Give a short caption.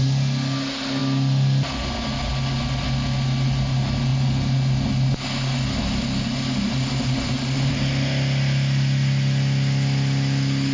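Kennametal HARVI I TE end mill cutting 316 stainless steel on a CNC machining center: a loud, steady, low cutting tone.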